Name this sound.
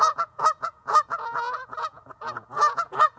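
goose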